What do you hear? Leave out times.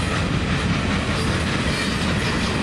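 Freight cars of a mixed freight train rolling past close by: the continuous heavy noise of steel wheels running on the rails.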